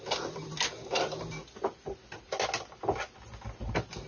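Light, scattered clicks and small taps as quilted fabric binding is handled and set under a sewing machine's presser foot.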